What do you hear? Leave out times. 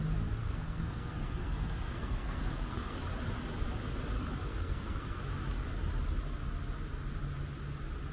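Busy town street ambience: a steady rumble of passing car traffic with people's voices mixed in.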